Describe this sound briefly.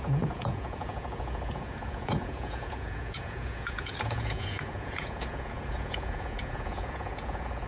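Small plastic and metal parts of a Krytac Maxim 9 gas-blowback airsoft pistol clicking and knocking as they are handled and fitted into the frame. Scattered sharp clicks.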